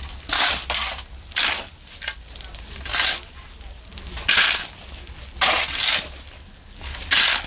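Shovels scraping into a pile of sand and cement and turning it over by hand, a gritty scrape roughly once a second.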